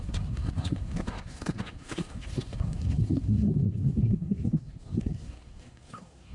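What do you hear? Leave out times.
Young Quarter Horse filly moving through tall grass, her hoofbeats thudding with grass rustling.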